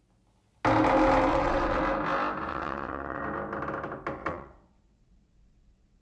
Wooden door squeak 2
Fieldrecording of a wooden bathroom door squeaking. Recorded using iPhone SE internal microphone
close, Door, open, Squeak, Wooden